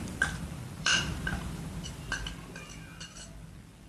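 Several faint, sharp clinks of a metal spoon against glass bowls as powdered sugar is scraped from a small glass bowl into a larger one, the loudest about a second in, the rest fading away.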